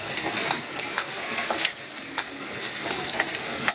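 Heavy rain with hail falling: a steady rush of rain with many irregular sharp ticks and clatters of hailstones striking.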